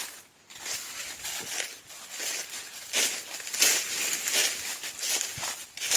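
Footsteps crunching through a thick layer of dry fallen leaves: an uneven series of crackling steps, loudest about three to five seconds in.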